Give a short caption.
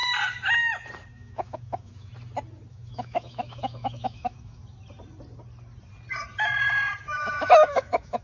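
Gamecock roosters crowing.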